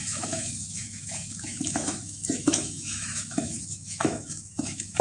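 Wooden spoon stirring a soft, vinegar-foamed dough mixture in a glass bowl: faint scraping, with a few light knocks of the spoon against the glass.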